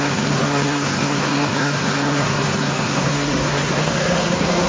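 Pressure washer running steadily, its motor humming, as the wand sprays water against a brick wall.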